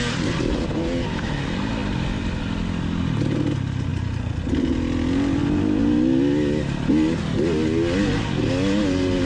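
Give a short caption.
Dirt bike engine running under load on a dirt trail, its pitch rising and falling again and again as the throttle is opened and closed.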